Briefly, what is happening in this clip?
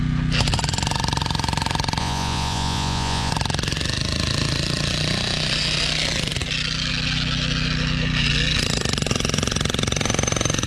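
Mophorn 3600 W electric demolition hammer running continuously, its chisel hammering rapidly into hard ground and concrete.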